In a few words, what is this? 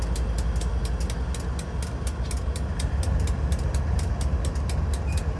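diesel locomotive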